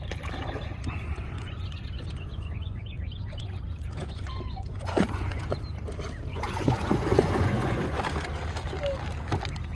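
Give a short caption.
Waterfowl calling.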